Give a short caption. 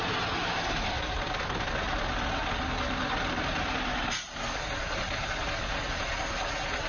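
Small Hoa Mai dump truck's diesel engine running while its hydraulic hoist tips the bed and dumps a load of soil.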